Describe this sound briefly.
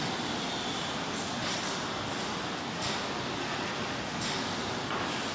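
YB-1450BG semi-automatic flute laminating machine running.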